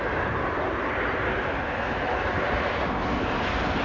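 The four turbofan engines of a Boeing C-17A Globemaster III running at taxi power, a steady, even jet noise.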